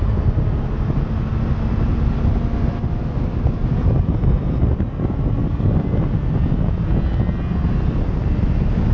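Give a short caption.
Motorcycle engine running at road speed under heavy wind buffeting on the microphone.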